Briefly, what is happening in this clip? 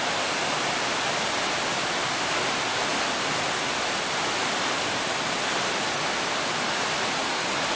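Waterfall plunging into its pool: a steady, even rush of falling water and spray, more hiss than rumble.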